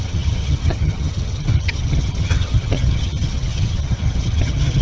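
Mountain bike riding over a wet, leaf-covered dirt trail: tyres rolling through mud and leaves, with irregular low thumps from bumps jolting the handlebar and a few sharp rattling clicks from the bike.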